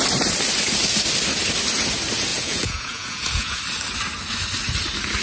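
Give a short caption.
Small birds chirping in short, repeated calls over a quiet forest background.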